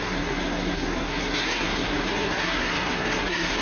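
Indoor ice rink ambience: a steady low mechanical hum, with three short scraping hisses of skate blades on the ice in the second half.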